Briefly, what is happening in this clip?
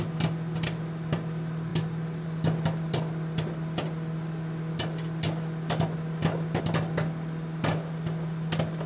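A steady low hum with many irregular clicks and crackles scattered over it.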